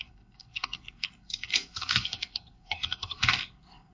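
Typing on a computer keyboard: uneven runs of quick key clicks with short pauses between them.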